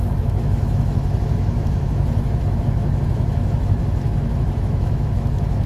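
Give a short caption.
Truck engine idling steadily at a stop.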